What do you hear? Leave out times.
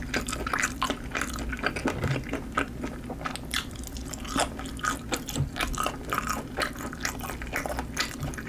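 Close-miked chewing and biting of sausages with snappy casings: many sharp, wet clicks and crunches from the mouth, over a faint steady low hum.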